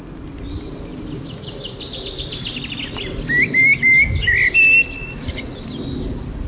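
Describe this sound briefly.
Small songbirds singing in the trees.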